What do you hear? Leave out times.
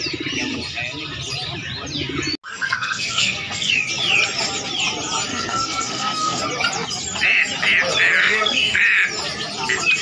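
Many birds chirping busily.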